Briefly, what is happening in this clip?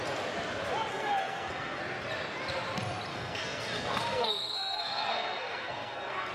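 Basketball game in a large, echoing gym: a crowd of spectators and players talking and calling out, with a basketball bouncing on the hardwood court throughout.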